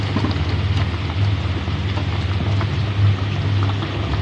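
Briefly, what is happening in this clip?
A pot of melinjo-leaf and tempeh broth boiling: steady bubbling and crackling over a low steady hum.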